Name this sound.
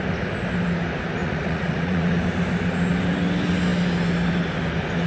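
RC airplane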